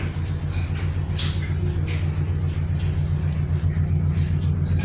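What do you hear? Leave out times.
Steady low drone of the KMP Shalem ferry's engines heard on the bridge, growing slightly louder as the ship gets under way.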